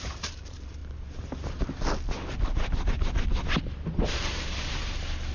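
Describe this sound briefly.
A string of knocks, clicks and rustles from someone settling into a car seat and handling the phone camera, over a steady low hum.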